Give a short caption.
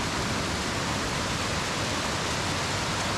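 Mountain creek cascading over rock ledges close by: a steady, unbroken rush of whitewater.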